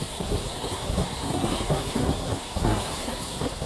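Wind buffeting the microphone over the rush and splash of water breaking around a ship's bulbous bow under way at sea: a loud, rough, crackling noise.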